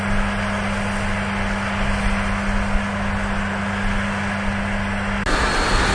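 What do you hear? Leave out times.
John Deere X9 1100 combine harvester running as it cuts wheat: a steady machine hum with a constant low drone.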